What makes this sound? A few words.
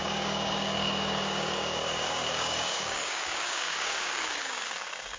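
motor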